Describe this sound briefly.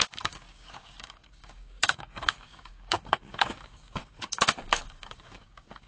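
Clear plastic blister packaging and its card backing being pried and peeled apart by hand.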